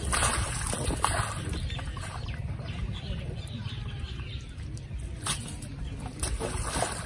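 Muddy water sloshing and splashing as an elephant's trunk stirs and draws at a mud puddle, in a few short splashes spread through the moment.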